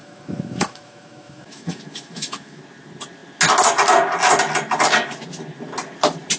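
Rusty steel tube knocking and rattling against the jaws of a lathe's three-jaw chuck as it is pushed into place: a cluster of metallic clatters lasting about a second and a half. A few sharp clicks follow as the chuck is tightened, and a single soft knock comes about half a second in.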